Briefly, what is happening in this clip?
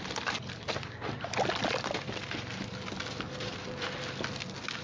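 Hands crumbling soaked sand-cement chunks in a bucket of water.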